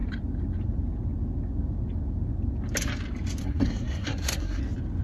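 Steady low hum inside a parked car's cabin, with a few short clicks and crackles from about three seconds in, as sushi is chewed and the plastic tray handled.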